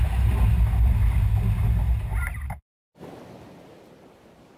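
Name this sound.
wind and water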